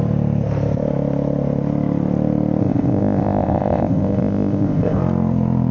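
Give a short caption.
Motorcycle engine running under way, heard from the rider's seat, its pitch rising and falling several times with the throttle.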